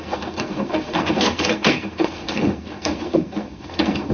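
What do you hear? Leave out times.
Thin clear plastic protector for a 10-inch Funko Pop being handled as its tabs are folded shut: irregular crinkles, clicks and taps of the flimsy plastic.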